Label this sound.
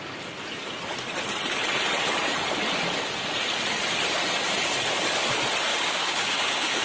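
car interior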